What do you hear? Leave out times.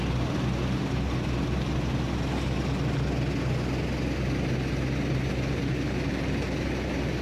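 Steady background rumble of road traffic with a low hum.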